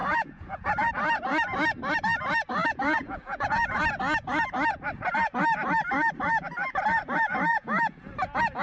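Snow geese calling: a dense, unbroken chorus of short, high-pitched honks, several a second, from a large flock over the decoys.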